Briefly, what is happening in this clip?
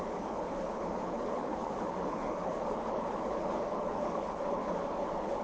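200 Series Shinkansen train running at high speed: a steady, loud rumble and rush of noise with a low hum underneath.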